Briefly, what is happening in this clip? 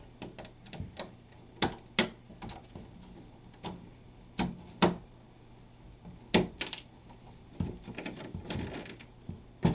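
Irregular clicks, taps and clatter of hard plastic parts being handled while an RC catamaran's hull is taken apart: wiring and small parts pulled about and a screwdriver worked on the hull screws.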